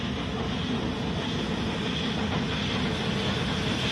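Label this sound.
steam locomotive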